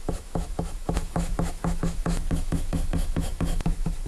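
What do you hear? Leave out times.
Colored pencil scratching over paper in many quick back-and-forth shading strokes, close to the microphone, with a couple of brief pauses.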